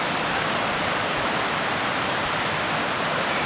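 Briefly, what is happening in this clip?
Steady rushing of running water, an even hiss that holds at one level throughout.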